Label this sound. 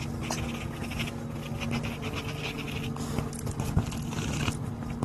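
pencil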